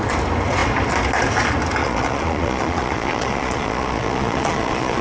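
A steady low rumble with a handful of short, sharp knocks and clicks scattered over it, the loudest about one and a half seconds in and another about four and a half seconds in.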